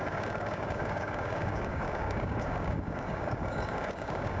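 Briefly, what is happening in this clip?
Motorcycle engine running steadily while riding, mixed with wind and road noise on the microphone. It starts abruptly and cuts off abruptly.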